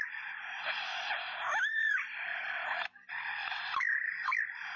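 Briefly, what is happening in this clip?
Superb lyrebird singing a dense, rapid string of chattering and whistled mimicked calls, broken by brief pauses.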